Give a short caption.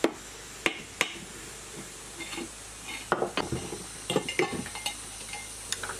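Hammer knocking on an old generator's metal end cover to free it.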